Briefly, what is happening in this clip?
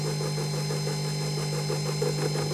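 Emco Unimat 3 milling machine running steadily while an end mill takes a light, slow cut across an aluminium casting.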